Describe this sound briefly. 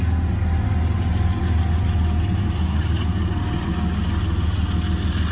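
Diesel locomotive engine rumbling steadily, loud and low.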